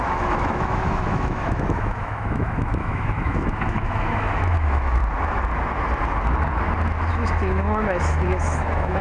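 Road traffic noise: a steady rush with a deep rumble underneath. A voice begins talking about three-quarters of the way through.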